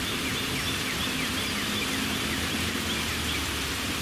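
Steady rainfall, with a bird calling a quick run of short, falling chirps, about three or four a second, that stops a little before the end.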